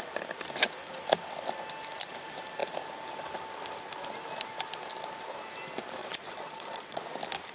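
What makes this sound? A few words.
cordless drill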